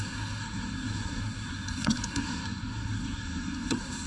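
Two sharp knocks on a plastic fishing kayak, about two seconds apart, while a large catfish is handled in the boat, over a steady low hum.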